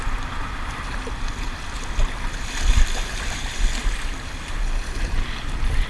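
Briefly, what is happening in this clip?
Sea water sloshing and washing around a kayak paddled through small breaking waves, with wind buffeting the microphone in irregular low rumbles.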